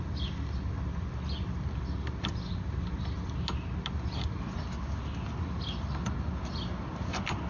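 A steady low hum with a few sharp clicks, about two and a half, three and a half and seven and a half seconds in, as an A/C recharge hose's coupler is worked onto a car's low-pressure service port.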